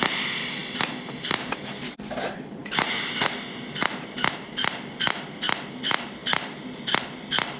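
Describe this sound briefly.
A cold welding machine firing pulse after pulse of its tungsten arc to lay filler wire as a row of spot welds. Each pulse is a sharp tick.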